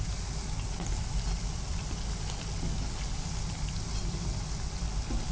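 Urad dal and arbi-leaf vadas deep-frying in hot oil in a kadhai: a steady, faint sizzle with a few small ticks.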